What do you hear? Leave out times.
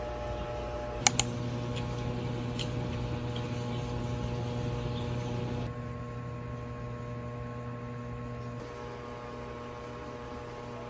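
Room tone with a steady electrical hum, its level and tone shifting slightly a few times.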